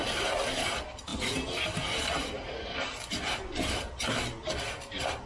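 Black spatula scraping and stirring dry long-grain rice in a square copper-coloured pan: repeated rasping strokes as the grains are pushed around and toasted in a little oil.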